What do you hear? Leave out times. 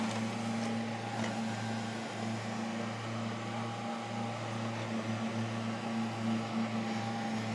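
JCB tracked excavator's diesel engine running steadily as the machine digs, heard close up.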